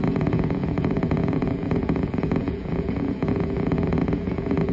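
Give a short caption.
Norfolk Southern freight train's hopper cars rolling past: a steady low rumble with a fast, continuous clatter of steel wheels on the rails.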